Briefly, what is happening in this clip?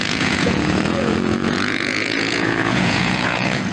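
Motocross dirt bike engines racing on a dirt track, revving up and down as riders accelerate through corners and jumps, with repeated rising and falling pitch sweeps.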